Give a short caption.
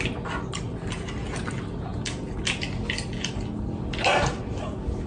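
A person biting into a slice of pizza and chewing it close to the microphone, with many small mouth clicks and smacks.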